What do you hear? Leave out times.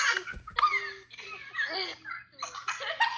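Several children laughing loudly and at length, high-pitched giggles and belly laughs overlapping one another.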